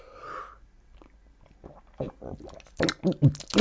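A person drinking tea close to the microphone: a soft sip near the start, then after a pause a string of swallows and mouth clicks over the last second or so.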